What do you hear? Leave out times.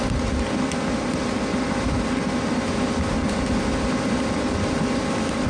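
Steady mechanical hum of idling shop machinery, with a few faint clicks as keys on a CNC lathe control panel are pressed.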